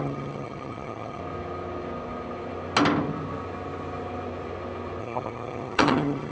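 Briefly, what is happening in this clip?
Hose-reel irrigator with a rain gun in operation.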